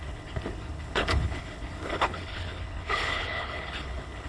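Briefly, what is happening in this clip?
Sharp metallic clicks and clinks from a rear drum brake shoe and its hardware being worked off the backing plate. There are about five separate clicks.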